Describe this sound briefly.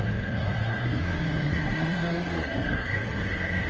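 Triumph Trident's three-cylinder engine running steadily under way on the road.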